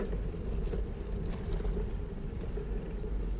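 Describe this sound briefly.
Steady low rumble of wind buffeting a bike-mounted action camera's microphone during cycling, with a few faint clicks.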